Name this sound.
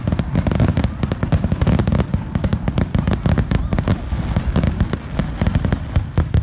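fireworks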